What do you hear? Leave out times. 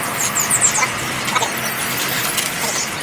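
Small birds chirping in the surrounding bush: many short, high calls overlapping, with no one event standing out.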